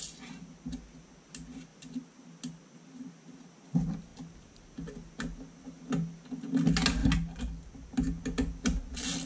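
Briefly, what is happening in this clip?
Hand-fitting a lock nut on the rear-light bolt of a Solex moped's rear mudguard.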